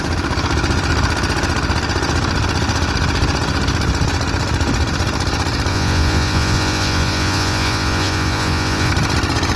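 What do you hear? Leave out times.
Plate compactor with a Robin engine running steadily as its vibrating plate compacts sandy soil.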